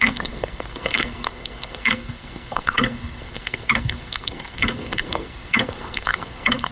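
Close, wet kissing sounds: lips smacking and parting in soft clicks about once a second.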